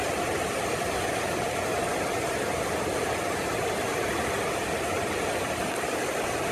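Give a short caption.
Fast-flowing mountain river rushing steadily over rocks.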